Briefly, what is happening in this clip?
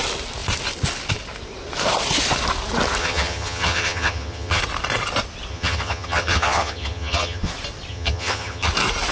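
Hand hoe chopping into earth and roots and scraping soil aside: a run of irregular sharp strikes and scrapes, digging up cassava roots.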